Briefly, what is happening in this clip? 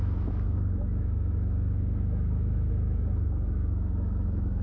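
ATV engine running steadily under way, a low even drone that holds its pitch.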